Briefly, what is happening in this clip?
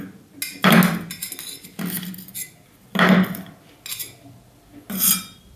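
A metal blade chopping dark chocolate and roasted hazelnuts on a steel plate.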